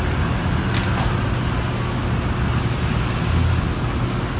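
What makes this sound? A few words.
subway train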